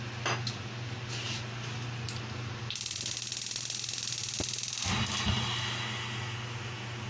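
A gas stove burner under an aluminium pan starts up about two and a half seconds in: a sudden hiss with fast fine ticking, a low thump about two seconds later, then the hiss fades away. A steady low hum runs underneath.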